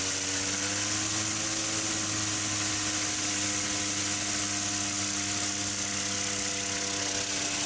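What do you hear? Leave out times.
X-Air microlight aircraft engine and propeller running steadily at taxi power.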